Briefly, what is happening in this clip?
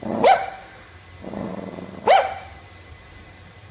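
Bulldog puppy barking: two long calls with wavering pitch.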